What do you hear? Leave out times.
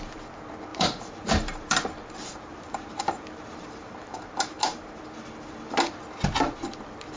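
Scattered clicks, taps and knocks of a four-bay hard-drive enclosure being handled, turned over and set down on a tabletop while its front cover is worked.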